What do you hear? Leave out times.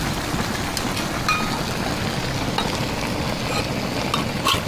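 A large wok of stew steadily sizzling and bubbling, with a metal spatula scraping and clinking against the wok as corn cakes baked on its side are pried off. A few sharp clinks stand out.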